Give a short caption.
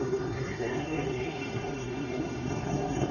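CNC router with a horizontal milling spindle running.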